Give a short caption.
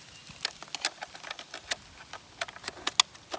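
Light, irregular clicks and taps from hands handling a plastic battery-powered toy SUV and the batteries in its battery compartment.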